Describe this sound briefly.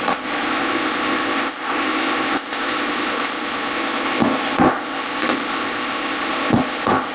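Stitching groover scraping a stitch channel along the edge of vegetable-tanned cowhide, a soft, steady scratching over a low room hum.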